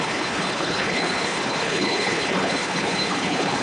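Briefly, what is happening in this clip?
Several robot vacuums, Roombas and Neatos among them, running at once on carpet: a steady combined whir of suction motors and brushes with a constant high whine.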